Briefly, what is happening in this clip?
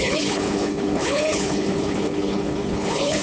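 Steady drone of the bucket truck's engine running.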